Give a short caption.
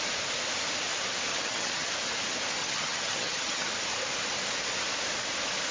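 Steady rush of water running over rocks in a small stream or cascade, loud and unbroken.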